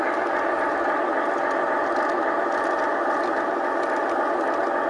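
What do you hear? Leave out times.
G scale model locomotive running along garden track, heard up close: a steady mechanical whine with a rattle from its motor, gears and wheels.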